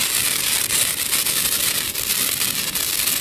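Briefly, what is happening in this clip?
Hand-held sparklers burning: a steady fizzing hiss of sparks, dotted with many tiny crackles.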